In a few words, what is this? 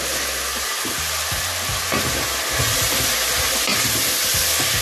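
frying vegetables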